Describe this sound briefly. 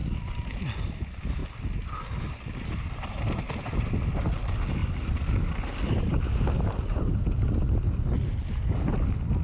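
Wind buffeting the microphone on a downhill mountain bike at speed, over the tyres rolling on loose dirt and gravel. Frequent rattles and knocks come from the bike over the bumps.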